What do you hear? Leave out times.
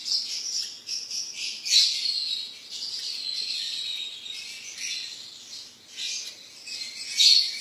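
Lovebirds chirping: shrill high calls in irregular bursts.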